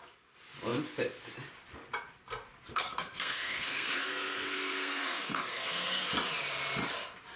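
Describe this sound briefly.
Cordless drill-driver running in several bursts with pauses between, its motor whine rising and falling in pitch with the trigger as it works into wooden beams.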